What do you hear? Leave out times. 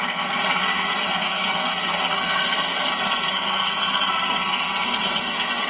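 Old circle sawmill running: a loud, steady mechanical din from its engine and machinery, with a rattle in it.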